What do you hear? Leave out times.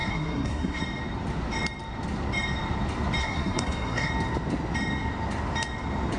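Union Pacific freight train with diesel-electric locomotives passing close by, a steady heavy engine rumble under the rolling of the wheels.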